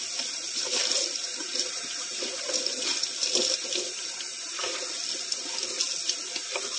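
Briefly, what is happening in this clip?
Kitchen faucet running steadily into the sink while dishes are washed by hand, with a few light knocks and clinks of the dishes.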